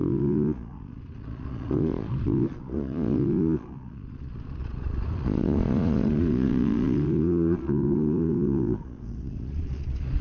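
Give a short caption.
Husaberg FE 450's single-cylinder four-stroke engine revving hard as the dirt bike is ridden. The pitch rises again and again through the revs, and the throttle is shut off briefly several times, the loudness dipping each time.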